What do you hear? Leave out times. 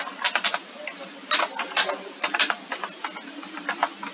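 Typing on a computer keyboard.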